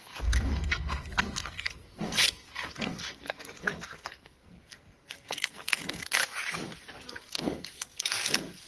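Giant panda chewing a bamboo shoot: irregular crunches and cracks as it bites and strips the shoot. A brief low rumble comes in near the start.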